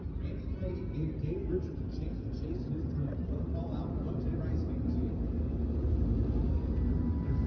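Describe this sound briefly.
A vehicle running.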